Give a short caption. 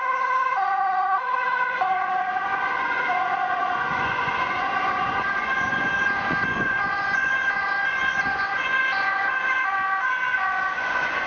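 Two-tone siren of Dutch emergency vehicles, switching steadily back and forth between two pitches, over the noise of passing traffic.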